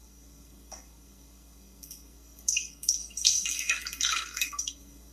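Water poured from a small glass flask into a shallow tray, splashing and trickling in short spurts for about two seconds, starting near two and a half seconds in. A small click comes about half a second in.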